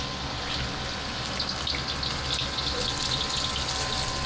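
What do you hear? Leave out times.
Wok station in a restaurant kitchen: a high gas burner runs steadily.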